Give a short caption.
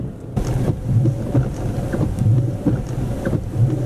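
Rain on a car's windscreen and roof heard from inside the car.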